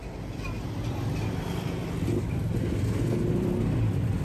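A motor vehicle's engine running on the road, getting steadily louder as it comes closer and loudest around the middle, then easing a little.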